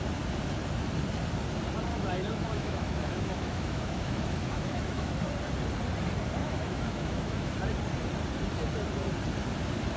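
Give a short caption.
Steady rush of water from the Niagara River rapids and the American Falls, loud and even.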